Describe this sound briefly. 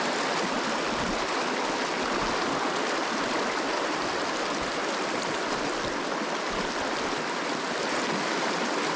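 Steady rush of a small, shallow river running over rocks and gravel.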